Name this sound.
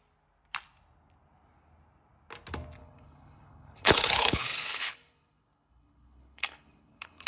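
impact wrench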